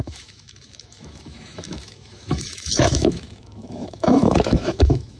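Plastic bread bag rustling and crinkling in three short bursts, with a dull thump about four and a half seconds in from the phone being knocked while handled.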